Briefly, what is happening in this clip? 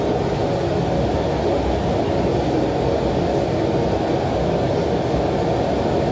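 Steady roar of a forge burner running throughout.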